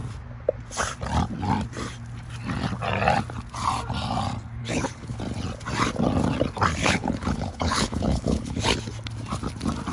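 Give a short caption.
Two American pocket bullies play-wrestling, with grunts, snorts and growls coming in irregular bursts.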